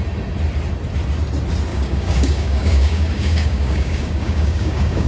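Freight cars (covered hoppers) rolling past at close range: a steady low rumble of steel wheels on rail, with a few sharper clicks from the wheels.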